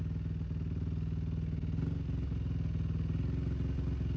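Dirt bike engine running at low, steady revs, with no revving up or down.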